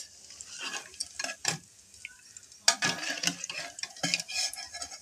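Perforated metal ladle scraping and clinking in a metal kadhai as dry coconut slices and raisins are stirred in hot oil, with a faint sizzle of frying.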